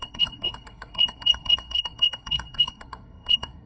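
Key-press beeps from a SATLINK WS-6990 DVB-T modulator as its down button is pressed over and over to scroll a menu list. The short, high-pitched beeps come about four a second, with a brief pause near the end.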